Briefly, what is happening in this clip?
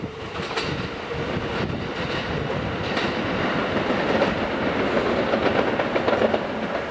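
Kintetsu 22600 series and 22000 series express electric train pulling out and running away down the line.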